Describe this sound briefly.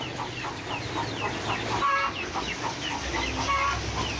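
Village chickens (ayam kampung) in a coop calling.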